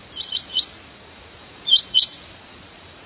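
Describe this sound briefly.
Quail calling.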